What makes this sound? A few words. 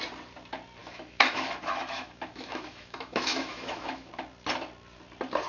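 spoon and pot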